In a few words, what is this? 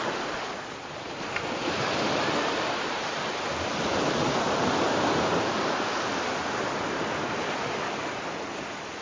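ocean waves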